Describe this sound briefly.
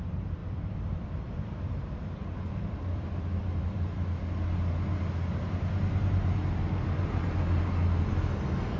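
Street traffic: motor vehicles driving past.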